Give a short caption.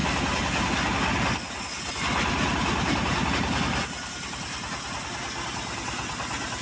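Homemade band sawmill running, its blade cutting through timber over the steady drone of the machine. The sound shifts a few times as the work changes.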